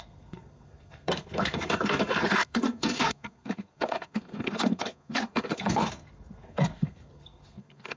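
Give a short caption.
Dishes being washed by hand in a plastic basin: a scrubbing brush scraping and metal spoons and knives clattering, in bursts with short pauses between them.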